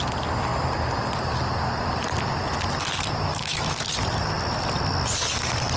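Footsteps crunching over the ground, a few short steps about halfway through and more near the end, over a steady low hum and a faint high-pitched whine.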